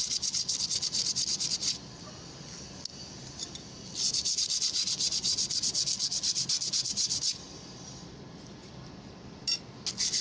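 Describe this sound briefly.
Rusty metal spoon scrubbed rapidly back and forth by hand on sandpaper to take off the rust: a dry, hissing scrape of fast strokes in three long spells, with short pauses between them.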